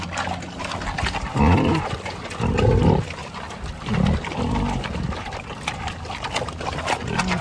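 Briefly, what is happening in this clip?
Pigs chewing carrots with many sharp wet crunches, and a few low grunts in between.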